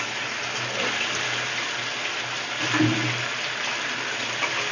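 Thick red chilli sauce bubbling and sizzling in a wok as pieces of fried chicken tumble in and are stirred with a wooden spatula: a steady rushing hiss, with a short low sound about three seconds in.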